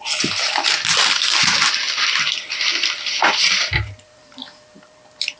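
Paper fast-food packaging (fry bag and carton) rustling and crinkling as it is handled, for about four seconds, ending in a soft thump as it is set down on the table.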